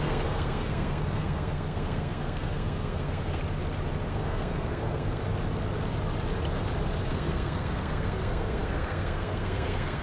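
Steady low drone of a passenger ship's engines heard from the deck, with a wash of water and wind noise over it. A brief dropout to silence comes just after the start.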